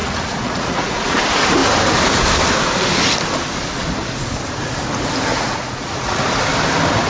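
Small sea waves washing onto a sand beach below a cliff, the surf swelling about one and a half to two and a half seconds in, with wind buffeting the microphone.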